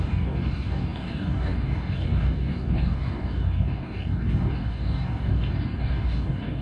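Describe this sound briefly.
Low, steady rumble of a harbour tugboat's diesel engine running as the tug moves past across the water, wavering in strength.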